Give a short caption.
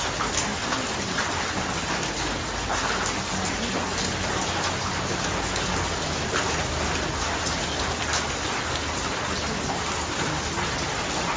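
Recorded steady rain, an even hiss with many small drop ticks throughout.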